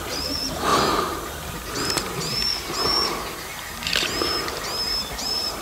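A bird calling faintly: short, high, arched whistles repeated in quick runs of two or three, over soft outdoor background hiss.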